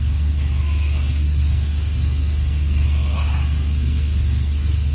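A steady low hum or rumble at an even level, with faint short higher sounds about a second in and again about three seconds in.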